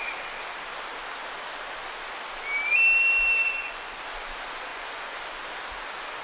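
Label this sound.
eagle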